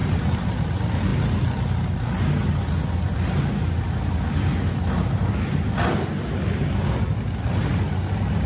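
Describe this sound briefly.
Monster truck engine running loud as the 'Rat Nasty' truck is driven around the dirt arena floor.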